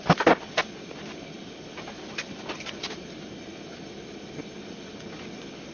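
Small homemade gas forge burner running with a steady rush while the cleaver blade heats for hardening. A few sharp clicks about half a second in and lighter ticks around two and a half seconds in.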